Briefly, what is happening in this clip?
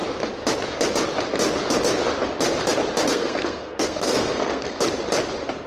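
Aerial fireworks display.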